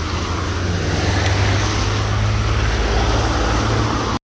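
Cars driving past close by over a level crossing: tyre noise on the wet road and a steady low engine hum that swells from about a second in. The sound cuts off suddenly near the end.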